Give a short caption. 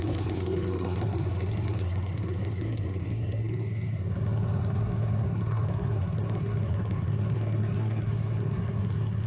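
Yard-Man riding garden tractor engine running steadily as the tractor drives across a lawn towing a small utility trailer.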